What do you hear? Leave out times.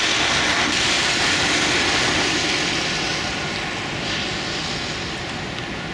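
Steady hiss of rain falling on a wet car park.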